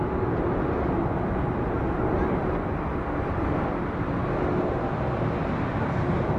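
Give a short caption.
Turbofan engines of an Airbus twinjet running at low thrust as it taxis onto the runway: a steady rushing jet noise with a thin high whine over it.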